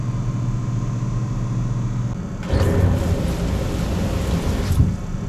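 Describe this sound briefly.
A steady low hum.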